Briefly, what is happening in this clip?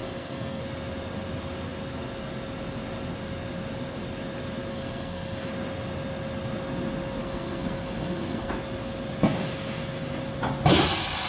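Doosan DNM400 vertical machining center running tool changes on its 30-position automatic tool changer.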